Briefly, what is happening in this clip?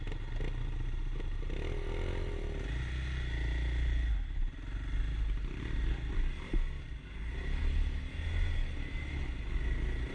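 Kawasaki KLX 300 dirt bike's single-cylinder four-stroke engine running under way, the revs rising and falling.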